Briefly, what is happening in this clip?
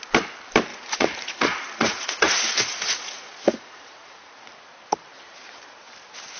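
Wooden baton striking the spine of a Bark River Sahara fixed-blade knife in A2 steel, driving the blade down through a sapling.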